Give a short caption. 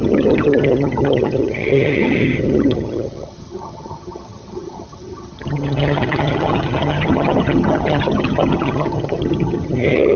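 Scuba diver breathing through a regulator underwater.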